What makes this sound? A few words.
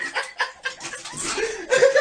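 laughter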